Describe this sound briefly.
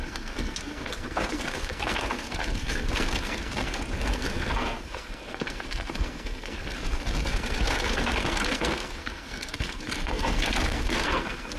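Mountain bike descending a dirt singletrack at speed: tyres crunching over dirt and stones and the bike rattling in many sharp clicks, over a steady low rumble of wind buffeting the action camera's microphone. The noise swells and falls with the terrain.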